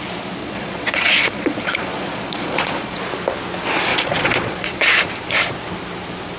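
A puppy chewing and gnawing on a chew toy: an irregular run of short scrapes and sharp clicks that starts about a second in and stops about a second before the end.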